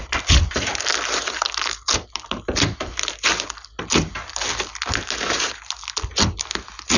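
A large mass of thick, glossy slime being squeezed and stretched by hand, giving an irregular run of wet clicks, pops and crackles as trapped air bubbles burst.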